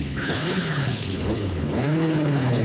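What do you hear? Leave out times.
Motorbike engines revving hard in a chase, their pitch swinging up and down as they accelerate and pass, with tyre squeal.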